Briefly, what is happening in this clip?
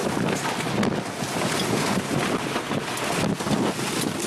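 Rain striking a car's windshield and roof, heard from inside the car.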